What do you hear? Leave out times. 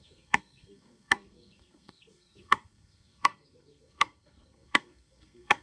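A wooden stick pounding the bark of a freshly cut monkey jack (hat tree) branch resting on a wooden plank, to loosen the bark for peeling.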